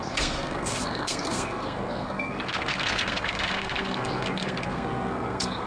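Street ambience: a steady hiss with scattered sharp clicks, and a burst of rapid ticking lasting about a second, around two and a half seconds in.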